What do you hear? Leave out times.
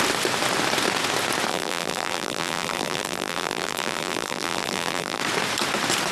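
Steady rain falling on forest leaves, a constant hiss full of many small, close drop hits.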